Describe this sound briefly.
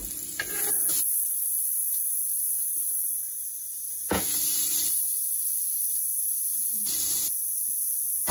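Margarine sizzling in a griddle pan under a frying quesadilla, a steady hiss. A few clatters and knocks of handling break in.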